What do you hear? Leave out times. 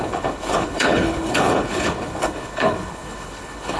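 Irregular scrapes, rubs and light knocks, spaced out with short gaps.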